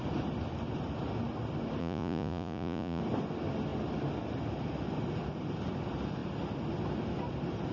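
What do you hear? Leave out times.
Interior noise of a moving MTA city bus: a steady wash of engine and road noise with no pauses.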